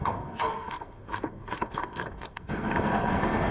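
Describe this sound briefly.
Ratchet wrench clicking in quick runs as bolts on an upper engine mount bracket are loosened with a socket on an extension bar.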